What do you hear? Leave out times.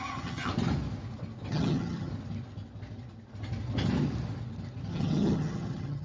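Harley-Davidson V-twin motorcycle started through baffled exhaust pipes.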